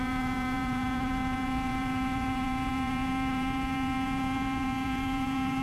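Italkit 80cc single-cylinder two-stroke moped engine held flat out in top gear: a loud, high-pitched, steady engine note that creeps slightly up in pitch, with wind rush underneath.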